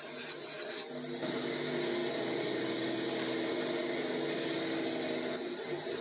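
Bench grinder running steadily while a high-speed steel tool bit in a boring bar is pressed against the wheel, grinding its cutting profile. The grinding gets louder about one and a half seconds in and eases off near the end, over the steady motor hum.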